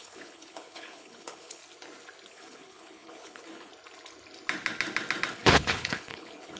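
Beef chops in thick masala gravy bubbling and sizzling in a nonstick pan as they are stirred with a plastic spatula, cooking uncovered. The crackling grows louder and denser about two-thirds of the way in.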